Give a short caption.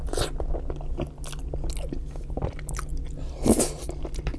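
Close-miked chewing of a mouthful of lasagna: wet mouth clicks and smacks.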